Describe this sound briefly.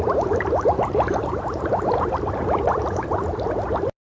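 Aquarium water bubbling: a steady, dense crackle of many small bubbles popping.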